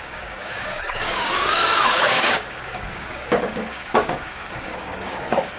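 Power drill boring into the plywood top of a small cabinet box for about two seconds, its motor pitch wavering and the drilling getting louder until it stops suddenly. Then three sharp knocks as the wooden box is handled.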